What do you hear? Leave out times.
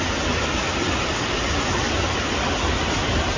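Steady rush of a rocky stream and waterfall.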